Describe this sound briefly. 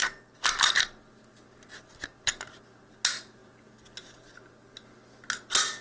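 Sig Sauer P320 9mm pistol being function-checked after conversion to a subcompact grip module: a series of sharp, irregularly spaced clicks and clacks from the slide being racked and the trigger being pulled and reset.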